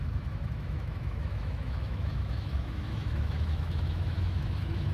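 Tractor engine idling with a steady low rumble.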